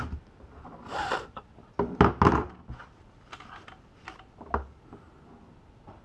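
Dead silence for about half a second, then a plastic fuel sending unit tube being handled and wiped with a rag: irregular clicks, knocks and short rustling scrapes.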